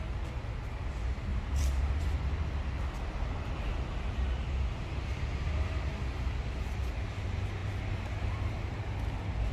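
Steady outdoor background noise with a strong low rumble.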